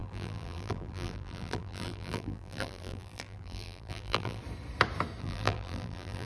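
Hands handling strips of tape inside a wooden boat hull: rubbing and rustling with several sharp clicks, the loudest in the second half, over a low steady hum.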